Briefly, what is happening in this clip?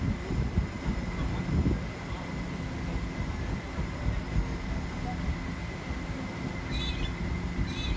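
A paddle steamer under way: a steady low rumble from its engine and paddlewheels.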